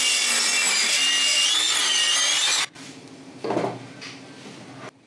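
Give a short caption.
INGCO 20V cordless circular saw cutting through a wood board.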